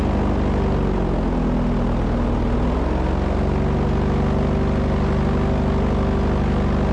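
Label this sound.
engine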